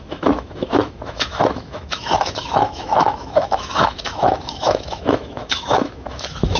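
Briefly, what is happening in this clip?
Shaved ice crunched and chewed in the mouth.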